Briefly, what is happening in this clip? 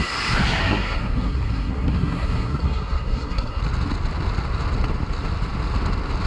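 Freefall wind rushing over a skydiver's camera microphone.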